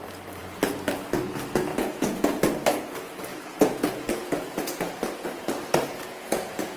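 Footsteps going quickly down a flight of stairs, a quick even run of about three steps a second that starts about half a second in.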